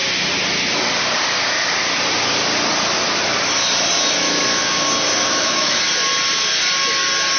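Circular sawmill with two saw blades set at right angles, running and sawing a spruce log in one steady, loud noise. About three seconds in, the noise turns higher and a little louder.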